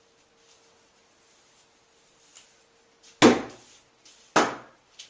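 Two sharp, loud knocks about a second apart, a little after the middle, over faint quiet with a low steady hum.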